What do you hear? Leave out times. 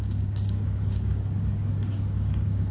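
Spoon stirring and lifting thick sheer khurma, a milky vermicelli pudding, in a glass bowl: soft wet squishing with a few light clicks, over a steady low hum.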